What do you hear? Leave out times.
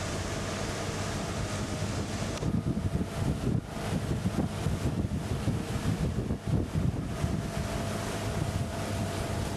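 Motorboat engine running steadily under way, with wind buffeting the microphone and water rushing past the hull.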